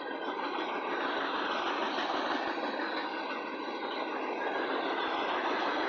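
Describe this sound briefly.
Freight train's open-top hopper cars rolling past on the rails.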